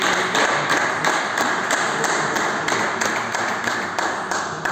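Spectators applauding a won point, with sharp hand claps from one person close by. The applause eases off near the end.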